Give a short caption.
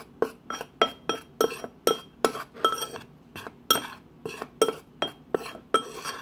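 Metal spoon clinking against a ceramic mixing bowl while stirring a dry flour-and-cornstarch coating mix.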